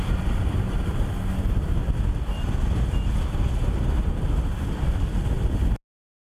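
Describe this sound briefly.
Kubota DC108X combine harvester's diesel engine running steadily with a constant low hum, over a dense mechanical noise.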